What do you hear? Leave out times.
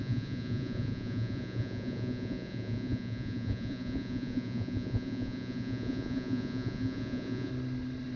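2018 Suzuki GSX-R1000R superbike's inline-four engine running steadily at a light cruise around 30 mph, heard from the rider's seat with wind and road rumble underneath.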